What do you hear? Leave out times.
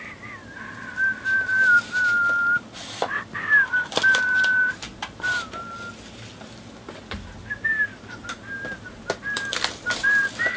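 A man whistling a tune in short held notes, while foil card-pack wrappers crinkle and tear.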